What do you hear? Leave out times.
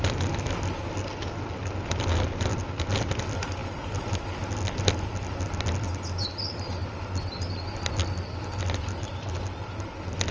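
Road bike rolling along a lane at cycling speed, heard from a bike-mounted action camera: a steady wind rumble on the microphone over tyre noise from the road surface, with many small rattling clicks.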